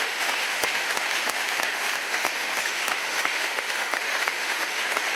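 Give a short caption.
Theatre audience applauding.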